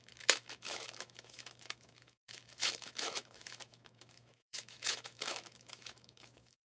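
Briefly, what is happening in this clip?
Foil trading-card packs being torn open one after another.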